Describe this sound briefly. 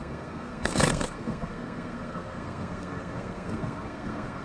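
Steady road and engine noise inside a moving car's cabin.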